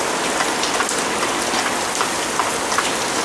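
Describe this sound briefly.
Heavy falling snow pattering on surfaces: a steady hiss dotted with many small scattered ticks.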